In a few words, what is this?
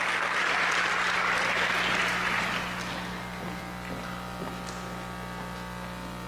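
applause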